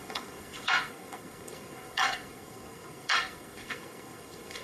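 Metal fork clinking against ceramic plates while eggplant slices are dredged in egg and flour: three sharp clinks roughly a second apart, with a few fainter taps between them.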